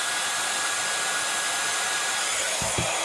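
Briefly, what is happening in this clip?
Craft embossing heat tool blowing hot air steadily while reheating a candle's surface.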